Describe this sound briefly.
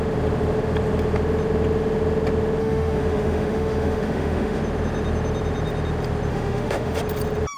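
Bobcat skid-steer engine running steadily, with a constant hydraulic whine over its low hum, and occasional metal clinks from tools and chain.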